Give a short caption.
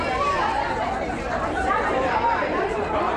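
Many people talking at once: a steady jumble of overlapping voices with no single speaker standing out.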